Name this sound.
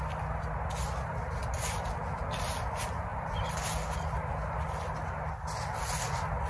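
footsteps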